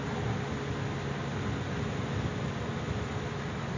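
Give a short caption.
Passenger speedboat under way at speed.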